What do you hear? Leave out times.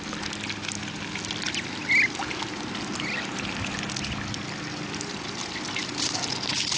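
Young Muscovy ducks pecking black oil sunflower seeds from a hand and off the sandy ground.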